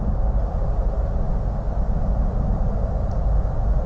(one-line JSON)
{"title": "Berlin, NSG Bucher Forst - Bogensee, forest pond ambience", "date": "2021-02-28 23:30:00", "description": "(remote microphone: AOM5024/ IQAudio/ RasPi Zero/ LTE modem)", "latitude": "52.64", "longitude": "13.47", "altitude": "54", "timezone": "Europe/Berlin"}